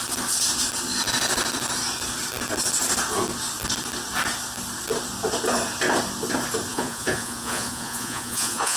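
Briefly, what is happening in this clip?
Steady low electrical hum under scattered faint clicks and a few louder knocks from hands handling kitchen things while food is prepared in a plastic bowl.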